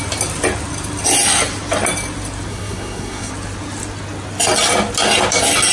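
A spatula scraping cooked yardlong beans out of an earthenware clay pot and knocking against a glass bowl, in short bursts about a second in and again around four and a half seconds in, with light clinks between.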